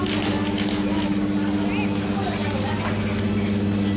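Supermarket background noise: a steady low hum with faint chatter of shoppers and a few light clicks.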